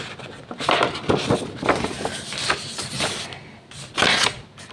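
Paper rustling from handmade journal pages being handled and turned: a few brief scuffs and crinkles, with a louder, sharp rustle about four seconds in as a page is turned over.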